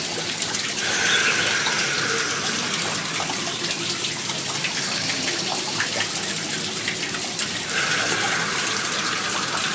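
A man breathing slowly and deeply, the breaths setting the pace of a slow hand exercise. Two long breaths stand out, about a second in and near the end.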